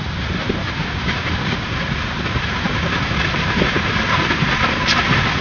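Steady low rumbling travel noise of a moving vehicle, growing gradually louder, with a few faint clicks near the end.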